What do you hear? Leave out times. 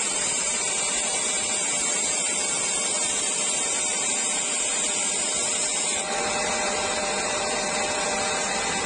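Parkside PBTS 370 B2 bench belt and disc sander, with a 370 W induction motor, running while a wood block is pushed hard against its sanding disc. The motor keeps turning without stalling under the heavy pressure. A high sanding hiss over the steady motor sound swells and eases several times as the pressure changes.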